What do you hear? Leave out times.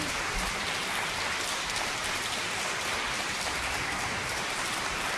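Audience applause that starts suddenly, holds steady.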